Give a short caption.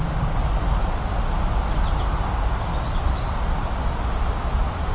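Wind rumbling on the microphone over the distant, steady hum of a Tarot Ironman 650 multirotor's motors and propellers in flight.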